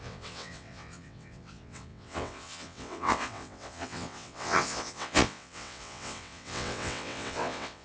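Foil helium balloons crinkling and rustling as they are squeezed and their necks pulled open to suck helium out, with several louder crackly bursts in the middle.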